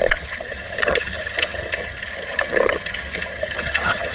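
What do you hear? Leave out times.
Underwater ambience on a reef at night, heard through the camera.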